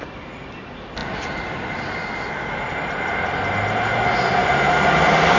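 Electric multiple-unit passenger train approaching through the station, its rumble rising suddenly about a second in and growing steadily louder, with a steady thin whine over it.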